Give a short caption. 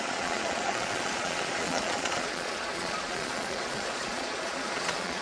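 Shallow, rocky river running over stones in small rapids: a steady, even rush of flowing water.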